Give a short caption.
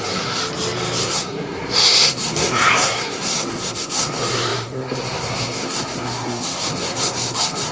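Colored pencil scratching across newsprint in quick, loose back-and-forth and circling sketch strokes.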